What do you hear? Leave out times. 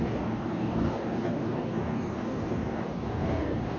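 Hankyu electric train moving along the tracks near the platform ends: a steady rumble of wheels and running gear, with a low hum that comes and goes.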